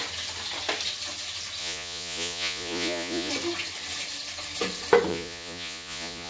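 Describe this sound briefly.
Food frying in a pan on a gas stove.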